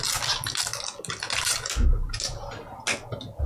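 Wrapper of an NBA Hoops basketball card pack crinkling as it is torn open by hand: a quick run of sharp rustles and crackles that stops shortly before the end.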